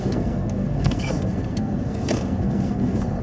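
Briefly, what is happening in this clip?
Car driving slowly on snow-covered road, heard from inside the cabin: a steady low engine and tyre hum with scattered sharp clicks and knocks.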